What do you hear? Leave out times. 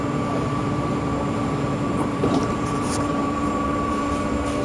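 Steady electric fan hum holding two even tones.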